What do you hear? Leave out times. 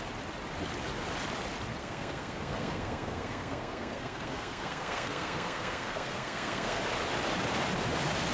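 Ocean waves surging and washing in.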